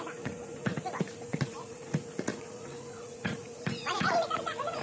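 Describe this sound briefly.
A basketball bouncing and thudding on a court, about a dozen irregular bounces, over a steady hum, with voices faintly behind.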